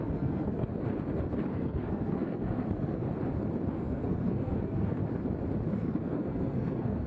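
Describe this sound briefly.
Kawasaki ZX-6R sport bike riding at speed, its inline-four engine running under a steady rush of wind on the mirror-mounted camera's microphone.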